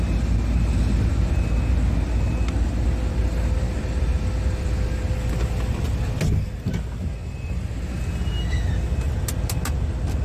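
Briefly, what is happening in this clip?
Scania P280 truck's nine-litre five-cylinder diesel idling, a steady low rumble heard inside the cab, with one sharp knock late on.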